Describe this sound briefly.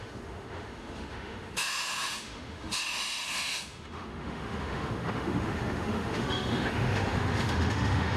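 ČSD class 556.0 2-10-0 steam locomotive working toward the listener. Its exhaust beats come evenly and grow louder.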